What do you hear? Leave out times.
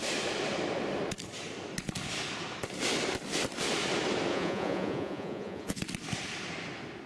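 A 500-gram consumer fireworks cake firing in the night sky.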